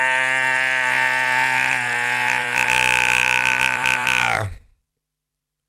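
A man's voice holding one long, low, steady-pitched vowel for almost five seconds, then cutting off abruptly.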